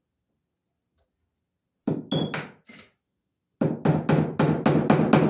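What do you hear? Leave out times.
Hammer tapping a cable staple into wood over electrical cable: a short group of about five taps.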